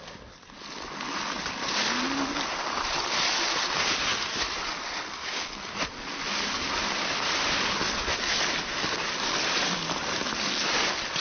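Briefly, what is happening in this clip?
Fat knobby e-bike tyres rolling through a thick layer of dry fallen leaves.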